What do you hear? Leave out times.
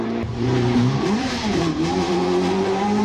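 Rally cars at full throttle on a stage, engines revving up and falling back through gear changes as they go by, with tyre and gravel noise.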